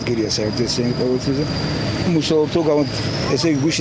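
A man talking in an outdoor interview, with a steady high-pitched whine and a low engine hum behind his voice.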